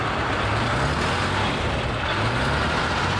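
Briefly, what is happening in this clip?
Bus station ambience: bus engines running over a steady traffic rumble, with air brakes hissing several times.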